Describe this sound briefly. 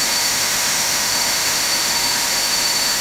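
Handley Page Victor K2's Rolls-Royce Conway turbofan engines running on a ground run: a loud, steady jet noise with a high-pitched whine held on one note.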